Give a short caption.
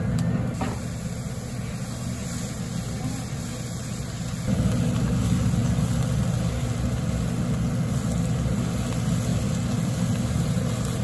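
Dried anchovies and shishito peppers sizzling as they are stir-fried in a frying pan, over a steady low hum, with occasional light clicks of the spoon and chopsticks against the pan.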